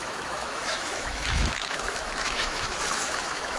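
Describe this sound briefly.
Shallow stream running over stones and cobbles, a steady rush and babble of water. A few brief low bumps stand out.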